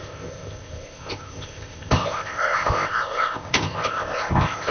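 Onions and ground spices frying in oil in a pan while being stirred, with a sharp knock of the spoon against the pan; the sizzle grows louder about two seconds in.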